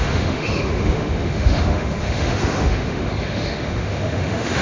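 Wind buffeting the microphone: a steady rushing noise with low gusty rumbles.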